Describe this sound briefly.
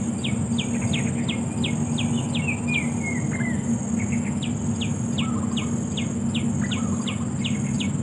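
Birds chirping in quick, evenly repeated notes over a steady high drone of insects.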